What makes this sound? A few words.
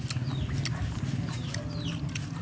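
bird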